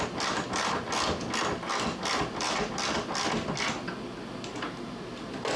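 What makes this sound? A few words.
ratchet wrench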